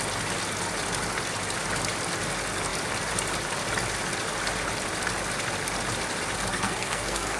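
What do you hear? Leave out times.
Steady hiss and patter of water falling onto a pond's surface, with small scattered splashes and no change throughout.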